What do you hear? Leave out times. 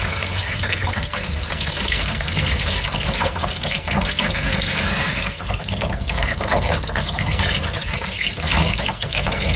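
Kitchen sink spray head running steadily, water spraying over a frog held in the hands and splashing into a plastic tub.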